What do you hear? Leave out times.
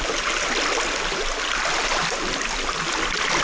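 Wader-clad legs sloshing through a shallow river toward the bank, over the steady rush of flowing stream water.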